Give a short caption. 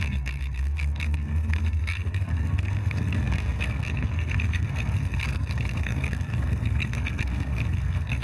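Polaris snowmobile engine running steadily as the sled is ridden through snow.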